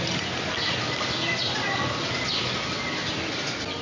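Small birds chirping, short falling notes repeated about once a second over a steady outdoor hiss.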